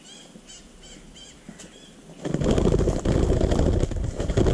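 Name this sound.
crow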